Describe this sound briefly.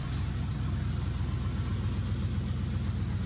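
1989 Dodge half-ton pickup's engine, just started, idling steadily.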